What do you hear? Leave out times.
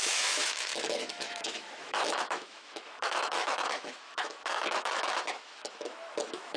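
Fireworks display: a dense run of crackling and popping from fountains and comets.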